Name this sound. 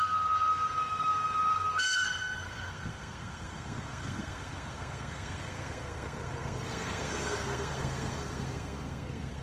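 train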